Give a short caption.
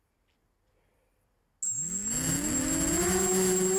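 Two short high beeps.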